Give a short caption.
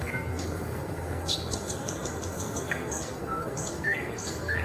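A songbird, which the uploader takes for a nightingale, sings in separate phrases of loud whistles and strings of rapid repeated notes, with short pauses between them. A low steady hum runs underneath.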